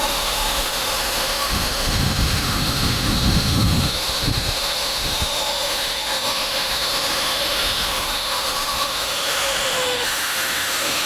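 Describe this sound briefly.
Electric power tool running steadily while cutting or shaping teak wood, a steady motor whine with a hiss of the cut.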